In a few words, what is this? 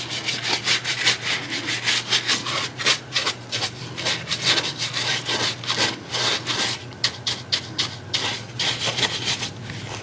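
paintbrush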